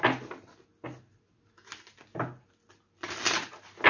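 A deck of oracle cards being shuffled and drawn: a handful of short papery card rustles and slaps, about a second apart.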